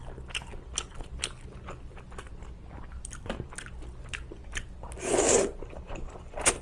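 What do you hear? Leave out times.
Close-miked chewing of chewy jjolmyeon noodles and crunchy cucumber strips in a spicy broth, with a run of small wet clicks and crunches.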